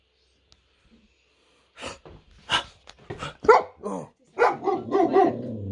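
A young German Shepherd barking at its own reflection in a mirror: silent for about two seconds, then a rapid run of sharp barks that comes thicker near the end.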